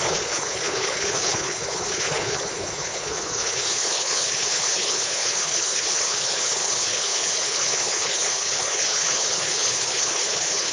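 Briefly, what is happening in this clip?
Loud, steady rush of whitewater rapids: churning river water through a class-rapid drop, with no let-up.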